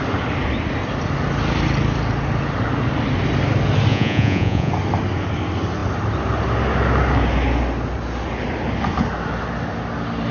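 Road traffic passing close by: cars, a minibus and motorcycles going past in turn, their engine and tyre noise swelling and fading about three times, with an engine hum loudest near the end.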